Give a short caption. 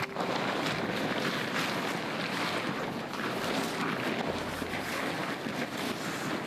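Zane Arts Gigi-1 tent fabric rustling and flapping continuously as it is unfolded, shaken out and spread over the ground.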